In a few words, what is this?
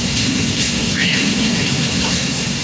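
cockatiel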